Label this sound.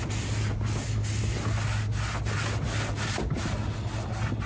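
rag wiping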